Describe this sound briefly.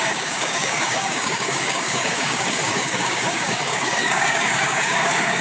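Sawmill band saw ripping keruing hardwood into long boards: the blade runs steadily through the timber with the mill's drive running underneath, a loud, dense, unbroken noise.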